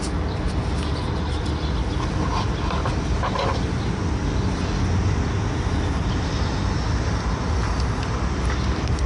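Steady low background rumble with a few short, faint metallic clicks as bolts are fitted by hand into an engine's fuel rail.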